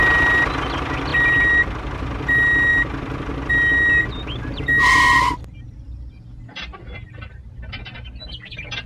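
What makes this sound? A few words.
reversing alarm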